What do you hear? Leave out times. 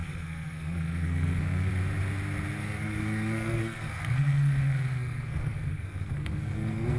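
Car engine pulled hard and eased off again and again while driven around a coned course. Its pitch climbs under throttle and drops back several times, over steady wind and road rush.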